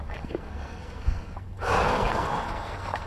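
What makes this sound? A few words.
water splash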